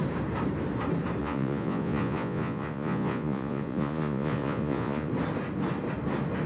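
Freight train of empty flatcars rolling steadily past, a continuous rumble of steel wheels on rail with many sharp wheel clicks.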